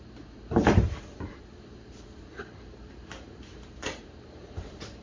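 Cats scuffling with a nylon pop-up play cube on a hardwood floor: a loud thump and rustle about half a second in, then a few light taps and knocks.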